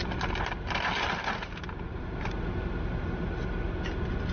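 A plastic snack bag crinkling as a hand rummages in it for salt and vinegar snacks: a dense burst of crackling in the first second and a half, then only a few scattered crackles.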